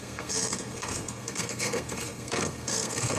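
Amstrad CPC 464 circuit board being fitted into its plastic case base: light scraping and small plastic clicks and taps, with one sharper knock about two seconds in.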